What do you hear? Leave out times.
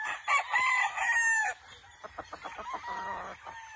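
Gamefowl roosters crowing again and again, with clucking between crows.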